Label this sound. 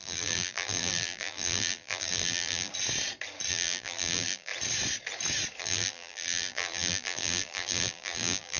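file and drill press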